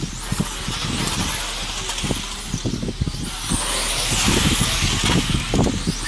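Electric 1/10-scale RC pan cars racing past, their motors whining up and down in pitch as they accelerate and brake, over a steady hiss of tyres on asphalt.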